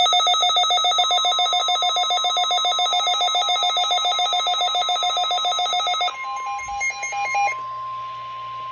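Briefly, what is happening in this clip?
NOAA weather radio sounding its alert.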